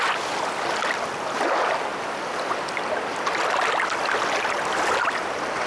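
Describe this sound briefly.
Small lake waves lapping.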